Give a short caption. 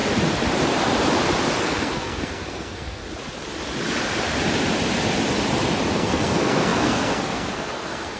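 Surf breaking and washing up a sandy beach.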